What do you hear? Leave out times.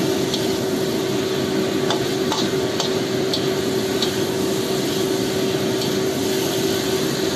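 Metal spatula stirring and scraping sliced bamboo shoots and vegetables around a non-stick wok, with light sizzling of the frying and frequent small clicks of the spatula against the pan, over a steady low hum.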